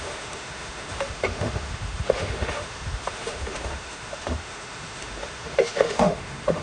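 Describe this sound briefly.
A spoon clinking and scraping against a metal cooking pot as lamb and tomato paste are stirred, over a sizzling hiss.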